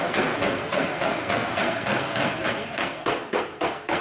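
Metal being hammered in a car body shop: an even run of sharp knocks, about three to four a second, growing crisper towards the end.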